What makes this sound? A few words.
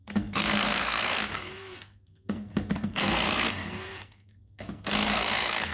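impact driver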